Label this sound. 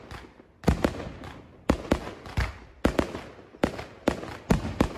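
fireworks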